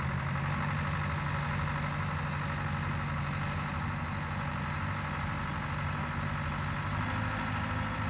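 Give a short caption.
Ford tractor's diesel engine running steadily as it pulls a mounted plough, its engine note shifting now and then.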